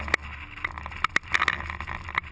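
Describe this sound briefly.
An SUV driving over desert sand, heard from a camera mounted on the outside of the vehicle. Wind rumbles and buffets irregularly on the microphone over the vehicle's running noise, with scattered knocks and crackles.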